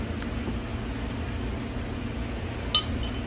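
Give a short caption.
Metal fork clinking against a ceramic bowl of macaroni.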